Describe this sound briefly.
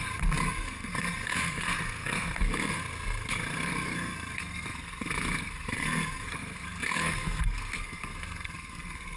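Can-Am DS450X MX quad's single-cylinder four-stroke engine blipped on and off, with knocks and rattles from the machine over rough trail.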